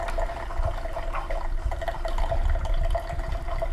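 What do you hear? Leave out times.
Keurig Platinum B70 single-serve coffee maker mid-brew: a steady hum from the machine while hot coffee streams into the mug.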